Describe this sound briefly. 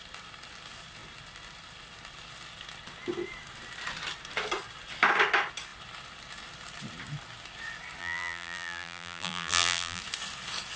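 Cornstarch-thickened escabeche sauce of tomatoes and onions simmering in a stainless steel pan with a faint, low sizzle.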